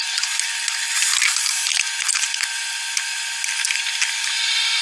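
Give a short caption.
Sliced onions sizzling in a frying pan.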